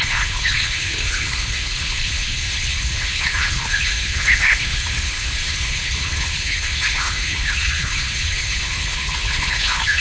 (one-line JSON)
{"title": "竹25鄉道, Guanxi Township, Hsinchu County - A variety of birds call", "date": "2017-09-15 17:18:00", "description": "A variety of birds call, Insects sound, Evening in the mountains, Binaural recordings, Sony PCM D100+ Soundman OKM II", "latitude": "24.76", "longitude": "121.15", "altitude": "338", "timezone": "Asia/Taipei"}